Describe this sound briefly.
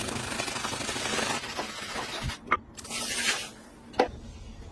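Bristle brush scrubbing soapy fabric in scratchy strokes, with scattered clicks and knocks.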